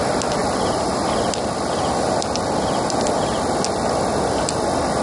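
Large freshwater pearls clicking against one another as they are picked from a river mussel and added to a handful, about six sharp clicks at irregular intervals, over a steady rushing background noise.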